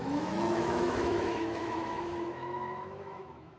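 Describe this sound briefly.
Two high-powered cars drifting past one after the other, their engines revving hard up and down with tyre squeal.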